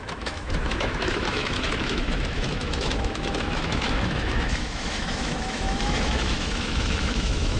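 Wind buffeting the microphone over the rolling rumble of an InMotion V12 electric unicycle. For about the first four seconds a rapid clatter of ticks as the wheel crosses boardwalk planks, then a steadier rumble on the sandy path.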